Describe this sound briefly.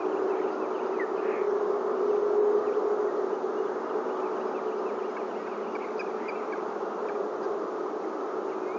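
A steady low buzzing drone.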